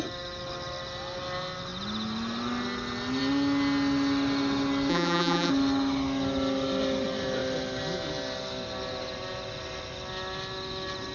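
Radio-controlled model airplane's engine, fed by an onboard fuel pump, running in flight with a propeller drone. It climbs in pitch as the throttle opens about one and a half seconds in, is loudest a little past the middle, then holds a steady speed.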